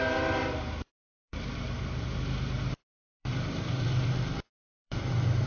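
CSX intermodal freight train's diesel locomotive horn, ending about half a second in, followed by the steady low rumble of the locomotive and the cars rolling past. The sound drops out completely for about half a second four times.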